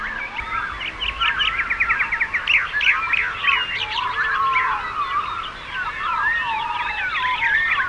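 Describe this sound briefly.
A dense chorus of many wild birds singing at once, a dawn chorus of overlapping chirps, trills and whistles.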